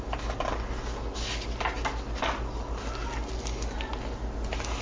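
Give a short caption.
Pages of a large hardcover picture book being opened and turned: a few short rustles and flaps.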